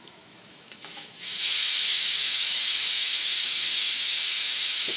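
Pressure cooker whistling: steam hisses out of the valve, starting suddenly about one and a half seconds in and staying loud and steady. It is the sign that the cooker has come up to pressure with the saag boiling inside.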